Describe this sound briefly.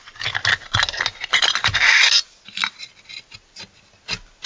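Rusty metal parts of a French bicycle lantern from about 1905 being handled and taken apart by hand.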